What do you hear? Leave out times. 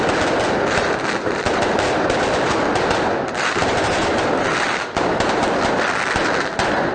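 Fireworks crackling and popping in a dense, unbroken run, with a few louder single cracks standing out.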